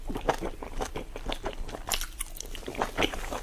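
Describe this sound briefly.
Close-miked eating of large steamed dumplings: biting and chewing, with a dense, irregular run of sharp mouth clicks.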